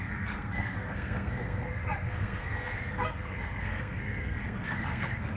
Moorlinse, Buch, Berlin - Easter morning ambience /w water birds
Lots of water birds at the Moorlinse pond, esp. Black-headed gulls (Lachmöwen, Chroicocephalus ridibundus). Easter church bells
(Tascam DR-100MKIII, DPA 4060)